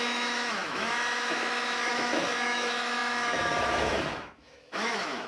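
Electric hand mixer with twin beaters whipping powdered whipped-cream mix, its motor whining steadily with a brief dip in pitch about half a second in. The motor runs only while its button is held down by hand: it cuts out about four seconds in, runs again for half a second, and stops again near the end.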